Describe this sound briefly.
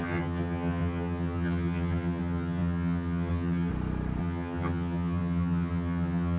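A steady low motor hum runs throughout.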